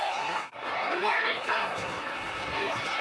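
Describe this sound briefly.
Broadcast stadium crowd noise at a football game, a steady din with one long drawn-out shout.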